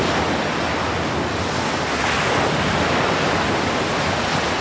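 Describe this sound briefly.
Ocean surf breaking on the shore.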